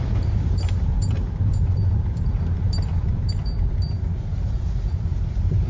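Steady low rumble of a car's engine and road noise heard from inside the cabin while driving, with a few scattered light clicks.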